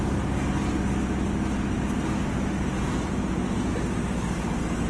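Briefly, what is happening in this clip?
Engine and road noise of a moving vehicle, heard from inside the cabin.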